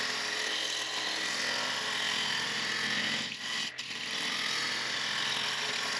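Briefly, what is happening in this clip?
Gouge cutting a cherry blank spinning on a Robust wood lathe: a loud, steady rushing cut as shavings fly off, broken by a few momentary gaps.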